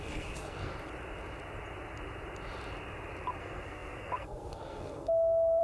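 Icom IC-705 transceiver: receiver hiss from its speaker, which narrows suddenly after about four and a half seconds. About five seconds in, a steady CW sidetone beep starts and lasts about a second and a half as the radio keys a carrier on 12 meters to read the antenna's SWR.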